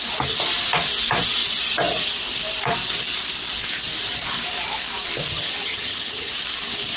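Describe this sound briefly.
Shrimp and cucumber slices sizzling steadily in a frying pan, with a metal spoon clicking and scraping against the pan as they are stirred.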